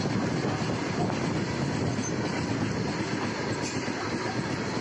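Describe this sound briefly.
Freight train of open-top box wagons passing close by.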